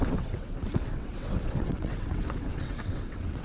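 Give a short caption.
Heavy wind buffeting on the microphone and the rumble of a full-suspension mountain bike, an Orbea Occam AM H10, riding fast over a rough dirt trail. Several sharp knocks and rattles come as the bike hits bumps.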